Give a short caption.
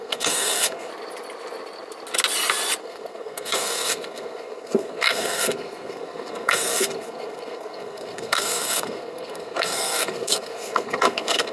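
Furniture-assembly handling sounds.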